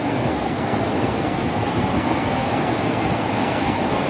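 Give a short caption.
Mountain river rushing over rocks in white-water rapids, a steady rush of water.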